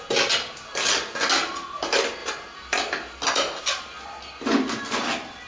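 Trowel scooping tile adhesive from a bucket and spreading it onto the back of a ceramic tile: a run of short scrapes and slaps, roughly two a second and unevenly spaced.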